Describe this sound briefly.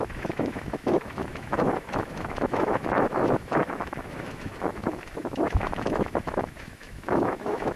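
Mountain bike riding fast down a rough dirt singletrack: tyres rolling over dirt, roots and stones with a dense, irregular clatter of knocks and rattles from the bike, and wind noise on the microphone.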